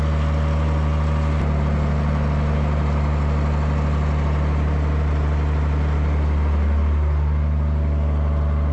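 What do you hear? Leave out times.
Schlüter tractor's diesel engine running steadily under load at constant revs, pulling a seed drill, heard loud from inside the cab.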